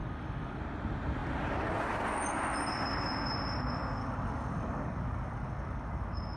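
A Dodge Charger car passing close by: its tyre and engine noise swells to a peak about two seconds in, then fades as it drives away, over a steady low rumble.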